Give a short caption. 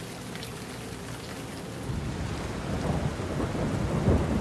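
Thunderstorm.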